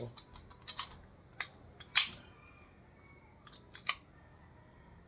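Scattered sharp clicks and knocks of an AR-7 .22 rifle's metal receiver and magazine being handled against its hollow plastic stock, the loudest about two seconds in.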